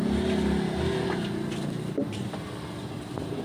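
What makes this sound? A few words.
phone back cover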